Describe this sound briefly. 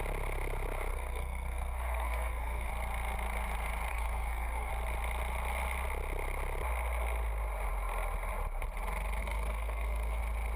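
Go-kart engine running steadily, heard from a camera mounted on the kart as it laps the track.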